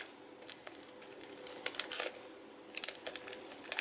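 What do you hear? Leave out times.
Clear plastic shrink wrap crinkling and tearing as it is picked at and peeled off a Blu-ray case by hand, in irregular clusters of crackles with short pauses between.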